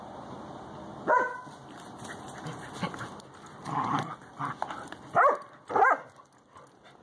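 Dog barking during rough play: one sharp bark about a second in, then two loud barks in quick succession a little past halfway.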